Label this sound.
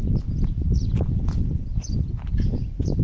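wind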